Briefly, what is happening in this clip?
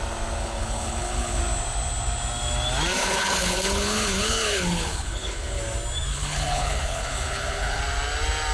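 Motor and propeller of a radio-controlled paramotor paraglider in flight.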